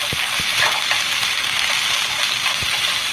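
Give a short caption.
Sliced onions frying in hot oil in a non-stick pot: a steady sizzle with scattered pops and clicks, stirred now and then with a spatula.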